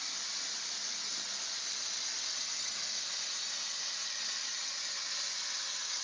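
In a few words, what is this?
steam locomotive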